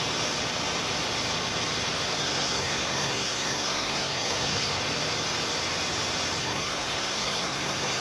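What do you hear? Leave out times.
Steady, loud hissing noise that holds even and unbroken, strongest in the high range, with no other sound standing out.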